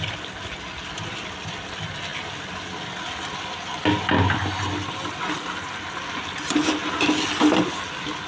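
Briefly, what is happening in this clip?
Rice being stirred into frying vegetables in a pan with a metal slotted spoon: the spoon scrapes and knocks against the pan over a steady low sizzle.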